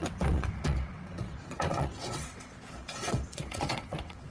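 Steel square-tube mount on a hand truck knocking and clanking against a trailer hitch receiver as it is worked into it: a handful of sharp metal knocks, the loudest about half a second in, over a steady low hum.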